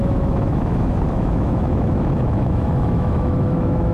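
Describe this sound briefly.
Yamaha MT-09's inline-three engine running hard at highway speed.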